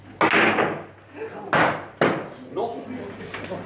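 Carom billiard balls struck by the cue and knocking against each other and the cushions during an artistic-billiards shot: a sharp, loud clack about half a second in, then two more just before and just after two seconds, with lighter knocks between.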